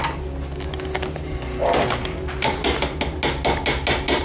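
A run of sharp, irregular clicks and taps, about nine in a couple of seconds, as the mixing rod and cordless drill are handled on the table after mixing.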